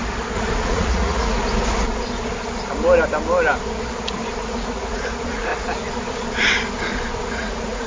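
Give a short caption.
A swarm of honey bees in flight overhead: a steady buzzing hum of many wings.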